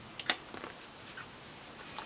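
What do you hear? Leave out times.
Paper sticker sheets being handled and shuffled.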